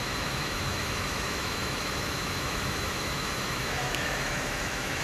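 Steady workshop background noise: a low mechanical hum with hiss, like a running fan or machine, with a faint high whine that stops about four seconds in.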